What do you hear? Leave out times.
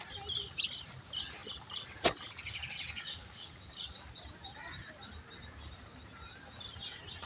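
Small birds chirping off and on, fairly faint, with scattered sharp clicks and a few low thumps.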